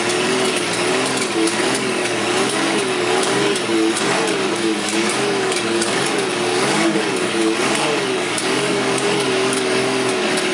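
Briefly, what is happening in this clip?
Porsche 917 KH's air-cooled flat-twelve racing engine running at idle.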